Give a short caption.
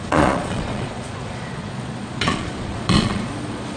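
A metal pot and dishes being set down on a stainless-steel kitchen counter: three sharp knocks with a short ring.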